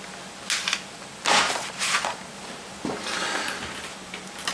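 Handling noises at a workbench: a few light clicks and one sharper knock about one and a half seconds in, with a soft rustle around three seconds in.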